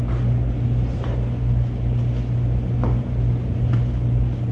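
A steady low machine hum, with a few faint clicks and one sharper knock near the end.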